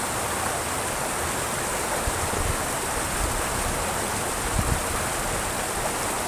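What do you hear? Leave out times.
Fast water rushing and splashing through a narrow concrete-walled ditch, a steady, unbroken rushing noise.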